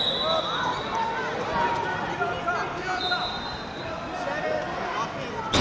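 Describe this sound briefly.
Crowd chatter echoing in a busy wrestling gym.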